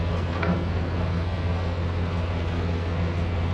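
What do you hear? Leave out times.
Steady low hum with a rushing hiss as diesel is pumped through the nozzle into a semi truck's fuel tank.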